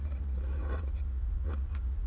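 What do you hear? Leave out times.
Steady low electrical hum on the recording.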